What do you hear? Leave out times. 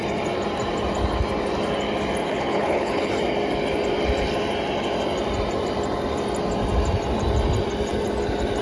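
Traxxas TRX6 RC crawler's electric motor and drivetrain whining steadily at crawling speed, the pitch creeping up slowly as the throttle changes, with a few low knocks as it bumps over the ground.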